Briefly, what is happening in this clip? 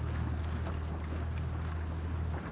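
Outboard motor of a small powerboat running with a steady low hum over wind and water noise.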